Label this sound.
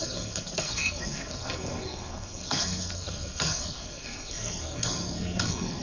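field ambience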